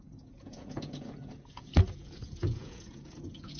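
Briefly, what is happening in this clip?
Water dripping and trickling out of an open spark-plug hole on a boat's inboard engine and into the bilge: water has got into the cylinder, which the owner takes as a sign the motor is probably shot.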